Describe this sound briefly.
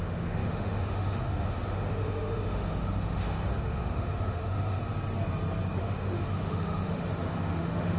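Diesel engine of a Hitachi hydraulic excavator running steadily under working load while the arm and bucket dig and move soil, its note shifting a little as the hydraulics take up and ease off load.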